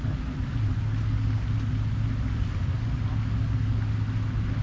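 A steady low mechanical hum over a hiss of background noise.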